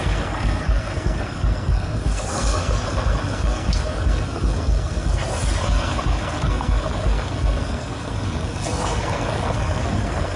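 Balls of carrot batter deep-frying in hot oil in a wok: a steady sizzling and bubbling, with a fresh surge of sizzle each time another ball is dropped in, three times about three seconds apart.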